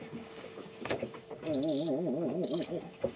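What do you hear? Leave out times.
Fishing reel being cranked while reeling in a hooked fish.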